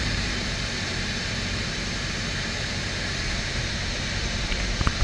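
Cessna 172 cabin noise on final approach: a steady drone from the piston engine and propeller under a broad hiss of airflow. A few short knocks come near the end.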